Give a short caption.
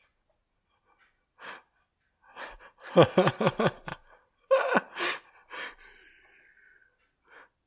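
People laughing in conversation.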